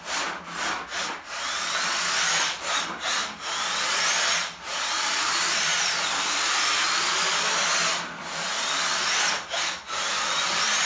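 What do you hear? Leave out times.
Combat robot's brushed RS550 drive motors and BaneBots P60 planetary gearboxes whining as it drives around in short runs, the whine rising and falling as it speeds up and slows, with brief pauses between runs.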